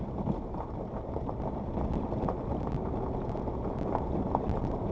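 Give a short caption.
Suzuki Jimny driving slowly over a stony gravel riverbed, with the engine running and the tyres crunching and rumbling over loose rocks.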